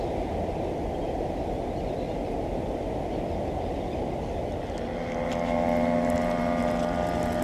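Wind buffeting the microphone with a steady low rumble. About four and a half seconds in, a steady droning hum joins it, with a few light clicks.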